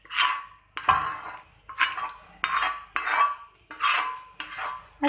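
A spoon scraping chicken masala out of a wok into a pot of rice: about eight short metallic scrapes and clinks in quick succession.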